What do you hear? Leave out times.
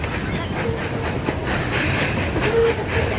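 2 ft 6 in narrow-gauge steam train with wooden carriages running, heard from an open carriage window: a steady rumble with wheels clicking over the rail joints.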